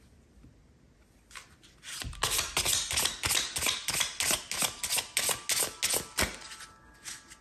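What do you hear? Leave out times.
A deck of tarot cards being shuffled by hand: a few faint rustles.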